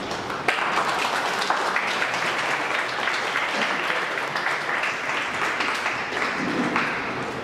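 Audience applauding: dense clapping that picks up about a second in and eases off near the end.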